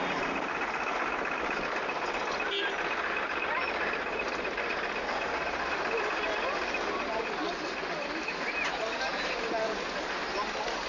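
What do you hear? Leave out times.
Busy street traffic runs steadily underneath indistinct voices.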